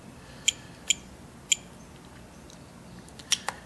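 Spektrum radio-control transmitter giving four short, high beeps in the first two seconds as its roller selector is turned to change a flap-position value, followed by two quick clicks near the end.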